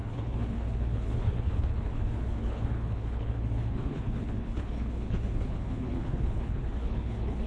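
Freight train locomotive running with a steady low rumble and hum, and one brief louder knock a little under one and a half seconds in.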